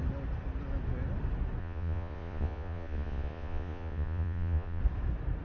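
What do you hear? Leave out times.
Low, steady rumble of a car driving along a city street.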